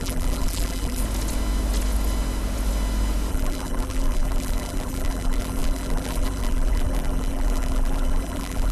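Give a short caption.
A pencil sketching on paper in short, faint scratchy strokes, over a steady low hum.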